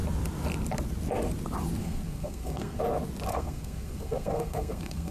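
Irregular small scratches and clicks of fine wire braid being trimmed off the end of a coaxial cable.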